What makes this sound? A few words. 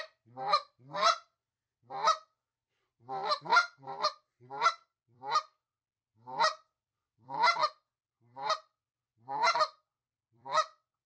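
goose call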